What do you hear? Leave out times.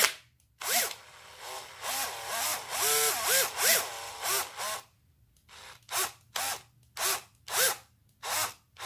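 Bosch PSR 1800 LI-2 18 V cordless drill driver spinning with no load in many short trigger pulls, each whirring up and winding down.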